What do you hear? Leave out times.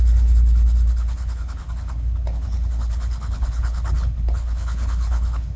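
Colored pencil scratching across drawing paper in stretches of shading strokes.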